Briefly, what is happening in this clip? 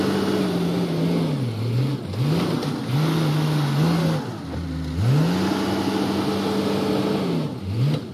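CASE 1150E crawler dozer's diesel engine pushing out pine stumps.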